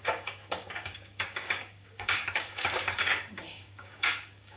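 Scallop shells clicking and tapping as they are set down and shifted on a baking tray: a run of irregular light clicks, with a couple of sharper knocks.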